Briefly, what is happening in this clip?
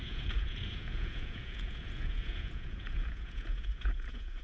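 Mountain bike running down a dirt forest trail: wind buffeting the helmet-mounted microphone, the tyres rolling over dirt and leaves, and the bike rattling, with sharp knocks from bumps now and then.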